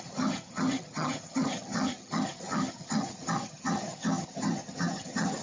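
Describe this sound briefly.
Strasburg Railroad No. 90, a 2-10-0 steam locomotive, pulling seven loaded freight cars.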